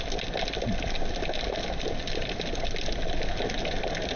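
Underwater ambience: a steady hiss thick with many faint, irregular clicks and crackles.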